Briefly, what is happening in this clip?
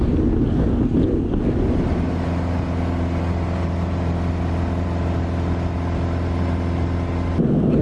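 Speedboat towing a tube at speed: rushing water and wind noise.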